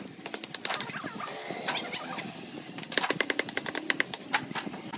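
Masons' steel trowels tapping and scraping on bricks and mortar as bricks are set and trimmed: scattered sharp clicks, then a fast run of taps about three seconds in.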